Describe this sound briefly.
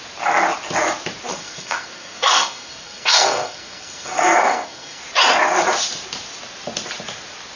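Pug puppy barking at its own reflection in a mirror.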